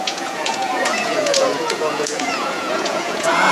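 A person's voice with a long drawn-out note whose pitch slides slowly down, over scattered sharp clicks.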